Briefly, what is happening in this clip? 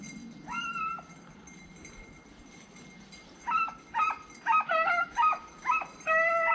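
Rabbit-hunting hounds baying on a rabbit's trail.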